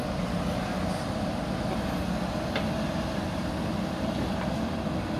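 JCB 3DX Super backhoe loader's diesel engine running steadily under load as the backhoe lifts its bucket out of the trench and swings the arm aside, with a steady whine over the low engine drone and a faint clank about three seconds in.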